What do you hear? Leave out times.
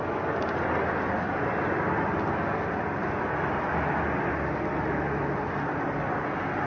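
Mi-24 helicopter's twin turboshaft engines and main rotor running.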